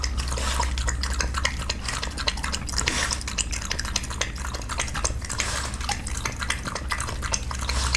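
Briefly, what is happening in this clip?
Boston terrier eating wet food from a plastic bowl: a quick, continuous run of wet lapping and small clicks of its tongue and teeth against the bowl.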